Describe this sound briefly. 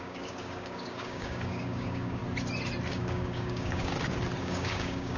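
European goldfinches fluttering and flapping their wings in short flurries inside a wire cage, with a few brief high chirps.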